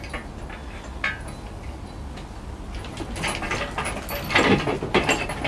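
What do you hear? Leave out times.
Metal clinks, knocks and scrapes as a steel engine stand's mounting head is slid onto the bracket bolted to the back of the engine.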